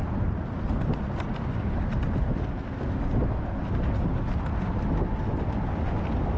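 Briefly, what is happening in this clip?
Steady wind buffeting the microphone as the rowing eight moves, with a few faint, irregular clicks.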